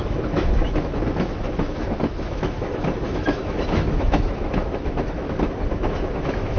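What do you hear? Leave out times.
Steam-hauled passenger train cars rolling along the track: a steady rumble with the clickety-clack of wheels over rail joints and the clanking of the cars.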